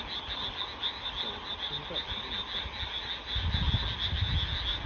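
A steady chorus of many frogs calling, a dense fast pulsing that never lets up. A low rumble joins in about three and a half seconds in.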